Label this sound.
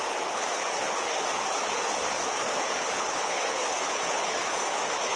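rushing water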